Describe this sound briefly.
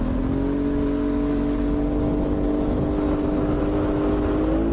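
Boat's outboard motor running under way.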